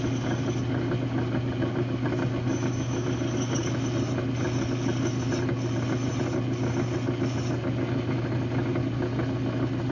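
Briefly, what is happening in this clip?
Milling machine running steadily with a workpiece spinning in its spindle, while a hand file is held against the turning edge to deburr it; a faint high scraping comes and goes in stretches.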